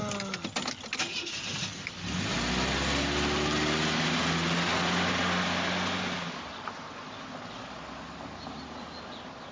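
Car engine picking up as the car pulls away about one and a half seconds in, running at a steady note for several seconds, then dropping away about six seconds in as the car drives off. Brief clicks and rattles come first.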